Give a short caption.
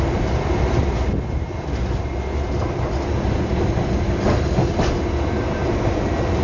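Blackpool twin-car tram 675+685 running along the track.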